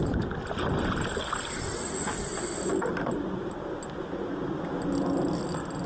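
A hooked trout splashing and thrashing at the water surface. Irregular clicks and knocks run through the first three seconds, with two sharp clicks about three seconds in.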